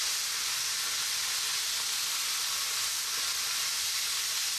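Pork, shredded cabbage and carrot stir-frying in a wok: a steady sizzle while a spatula turns the vegetables, with a faint scrape or two.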